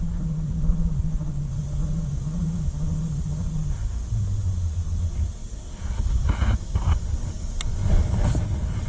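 A low engine drone with a steady hum that drops in pitch about halfway through, over a low rumble. A few short clicks and knocks come near the end.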